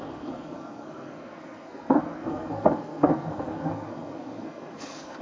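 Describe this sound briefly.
Distant fireworks salute.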